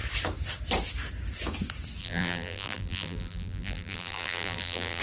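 Scattered soft clicks and rustles from a handheld phone being moved about in a small room, with a louder rustling stretch near the end.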